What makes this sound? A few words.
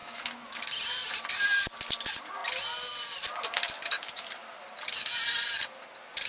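drill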